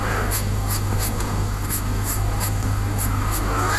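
Black felt-tip marker drawing short strokes on paper, a faint, even run of scratches about three a second.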